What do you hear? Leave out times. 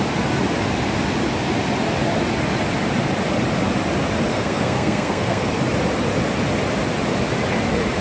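Steady rush of a tall, multi-tiered waterfall pouring over rock ledges, an even roar of falling water with no change in level.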